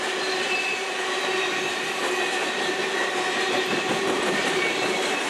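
Covered hopper cars of a long freight train rolling past close by: a loud, steady rush of steel wheels on rail, with thin steady ringing tones over it.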